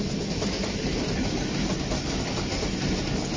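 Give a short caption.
A diesel-hauled passenger express passing close at speed on the adjacent track: a loud, steady rush of coaches and wheels with rapid clickety-clack.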